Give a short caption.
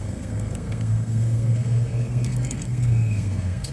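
A motor vehicle's engine running nearby.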